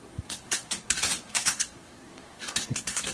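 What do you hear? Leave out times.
A Lhasa Apso's claws tapping on a hardwood floor as she shifts her feet in place: faint, quick, irregular light clicks in a few short clusters.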